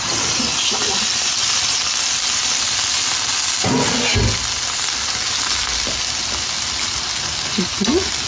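Chicken tikka skewers sizzling steadily in oil and their own released juices in a large frying pan. There are two dull knocks about four seconds in, and a sharp click near the end as tongs touch the skewers.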